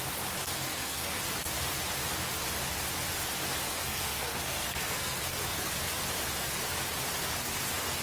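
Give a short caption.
Steady rainfall, an even hiss with a few separate drops ticking close by.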